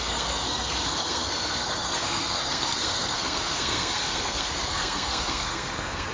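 Wind buffeting the microphone: a loud, steady rushing noise with an uneven low rumble.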